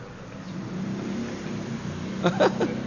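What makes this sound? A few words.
engine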